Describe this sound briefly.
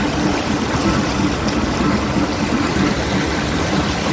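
A car driving slowly through deep floodwater: the engine runs steadily under a continuous rushing and swishing of water around the wheels and body, heard from inside the car.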